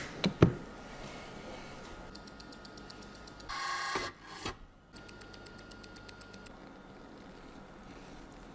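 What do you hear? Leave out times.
Watch-bench handling sounds in quick succession: small clicks and rubbing as a wristwatch is handled.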